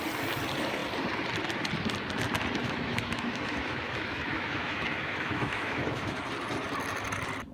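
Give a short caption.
Model train running along the layout's track.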